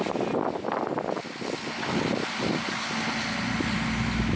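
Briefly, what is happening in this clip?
Heavy diesel engines of a dump truck and a crawler bulldozer running, with frequent clanks and knocks over a steady rumble, as the truck's tipper bed is hoisted to dump soil.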